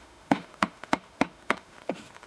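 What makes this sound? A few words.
cleaver chopping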